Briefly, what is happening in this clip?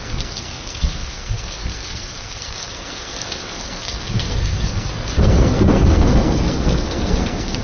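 Thunderstorm: steady rain hiss.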